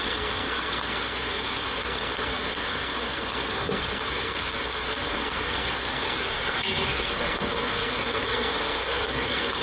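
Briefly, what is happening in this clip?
Oxtails and seasonings sizzling steadily in a pot.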